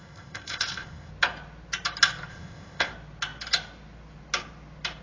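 Two wrenches clicking and clinking on a grade C lock nut and its track bar bolt as the nut is run on, in irregular sharp metallic clicks. A steady low hum runs underneath.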